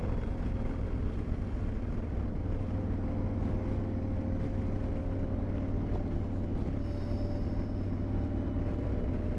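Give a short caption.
Cruiser motorcycle engine running at steady road speed, heard from the rider's seat with wind rushing past; the engine note rises and falls slowly in pitch a few times as the throttle eases on and off.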